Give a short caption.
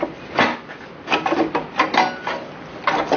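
The sheet-metal blower housing of a Briggs & Stratton mower engine being worked loose by hand: irregular clattering, scraping and knocking.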